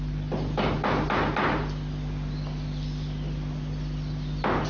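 A quick run of five sharp knocks, about four a second, then a single knock a few seconds later, over a steady low hum.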